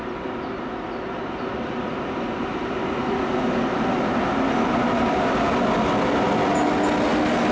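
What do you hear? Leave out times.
ÖBB class 1144 electric locomotive hauling an intercity train past. A steady hum from the locomotive grows louder as it approaches.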